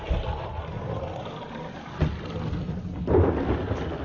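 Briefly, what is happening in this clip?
Fingerboard wheels rolling with a rumbling noise across a hard surface, broken by sharp clacks of the small board popping and landing.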